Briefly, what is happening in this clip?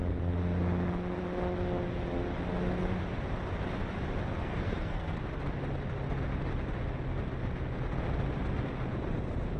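Electric motor and propeller of a ParkZone Stinson Reliant RC plane in flight, heard from a camera mounted on the plane, with heavy wind rush over the microphone.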